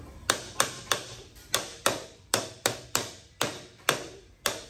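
Small hammer tapping on the capped end of a 3-inch PVC sewer pipe used as a seal driver, about three sharp strikes a second with short ringing. The strikes are driving a new factory GM seal into the transfer case's input seal bore, tapped gently around to seat it straight.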